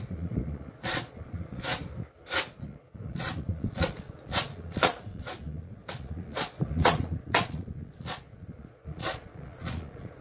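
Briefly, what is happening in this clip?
Kitchen knife chopping leafy greens finely on a plastic cutting board.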